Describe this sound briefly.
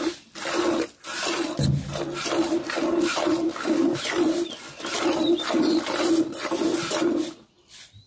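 Cow being hand-milked into a steel pail.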